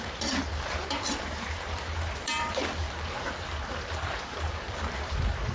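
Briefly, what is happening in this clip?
Metal spatula scraping and clinking against a metal wok as peanuts and garlic are stirred in hot oil, with a faint sizzle of frying underneath.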